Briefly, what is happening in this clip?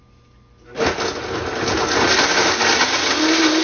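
Countertop blender blending a thick date dressing.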